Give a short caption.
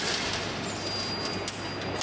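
Underground metro station ambience: a steady rumble and hiss with a low hum, broken by scattered sharp clicks and knocks.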